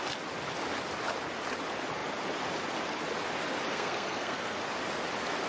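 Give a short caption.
Rushing stream water, a steady, even rush with no let-up.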